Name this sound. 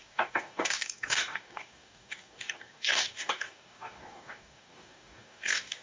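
plastic wrap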